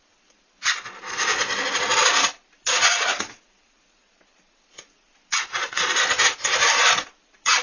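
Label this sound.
plastic scoring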